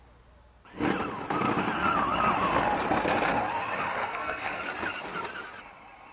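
MST CMX radio-controlled crawler's electric motor and gear drive running as the truck pushes through snow close by, with its tyres churning the snow. It starts suddenly about a second in, is loudest in the middle and fades away near the end.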